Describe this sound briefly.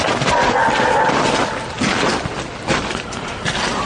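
Footsteps crunching on gravel as people walk slowly in rubber boots, an irregular run of steps.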